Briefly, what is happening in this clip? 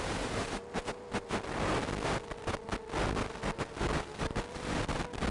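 Loud steady hiss and buzz on the audio track of an analog FPV video link recorded by the goggles' DVR, with a faint wavering tone.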